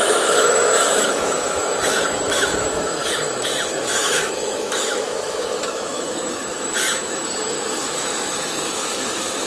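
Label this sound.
RC model motor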